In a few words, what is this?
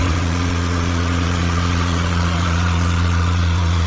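truck engine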